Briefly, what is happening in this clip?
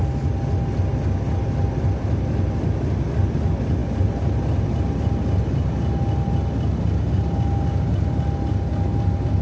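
Class 50 diesel locomotive's English Electric 16-cylinder engine under power as the loco pulls slowly away, a steady deep rumble with a steady high whine over it.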